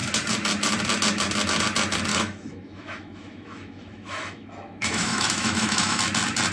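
Wire-feed (MIG) welder laying two short welds on steel: a steady frying crackle of the arc for about three seconds, a pause, then a second run of about two seconds.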